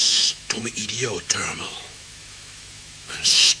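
A man's breathy, whispered voice: a sharp hissing breath at the start and another near the end, with short muttered sounds between them.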